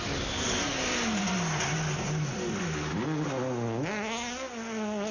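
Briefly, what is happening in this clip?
Peugeot 106 rally car engine: its pitch falls in steps as the car brakes and downshifts into a corner.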